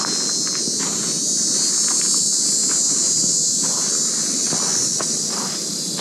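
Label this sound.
insects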